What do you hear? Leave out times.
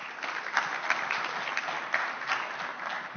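Audience applauding.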